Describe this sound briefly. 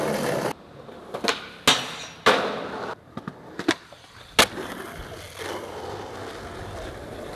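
Skateboard wheels rolling hard over pavement with a steady rumble.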